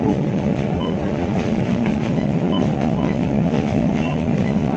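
Steady low rumbling background noise in a supermarket aisle, with faint short high blips now and then.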